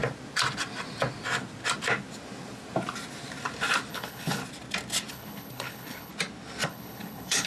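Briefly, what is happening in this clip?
Irregular clicks and clacks of rifle parts being handled as a Type 97 part is pushed forward and down to work it off the receiver.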